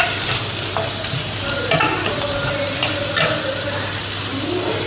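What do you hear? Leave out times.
Diced carrot and onion frying in oil in a kadai, sizzling steadily, while a wooden spatula stirs them, with sharp clicks and scrapes of the spatula against the pan.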